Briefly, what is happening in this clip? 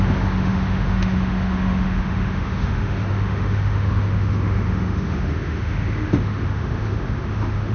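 Outdoor background sound: a steady low hum under a soft hiss, with a faint high-pitched chirring that comes and goes, and one small click late on.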